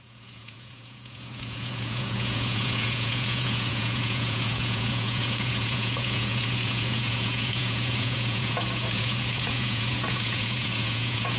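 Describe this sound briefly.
Meat and king oyster mushrooms sizzling in oil in a frying pan, with scattered small pops.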